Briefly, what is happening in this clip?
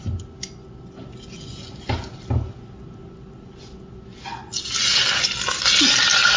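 A few short knocks.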